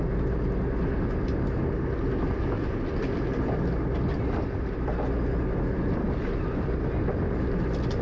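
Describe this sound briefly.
Steady low rumble of a boat's engine running, mixed with wind and water noise, with a few light clicks and knocks.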